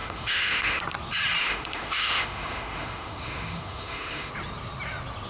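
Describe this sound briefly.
A crow cawing.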